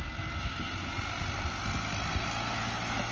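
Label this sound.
tractor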